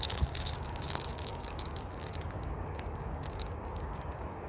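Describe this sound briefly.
Fingers rubbing and scratching through hair on the scalp in a head massage: a close, crackly rustling with scattered small clicks.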